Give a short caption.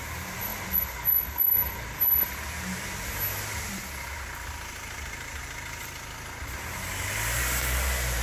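Road traffic.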